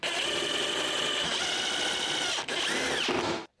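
Power drill-driver running steadily for about three and a half seconds as it drives the assembly screws fixing the carpeted rods to the particleboard base, then cutting off abruptly.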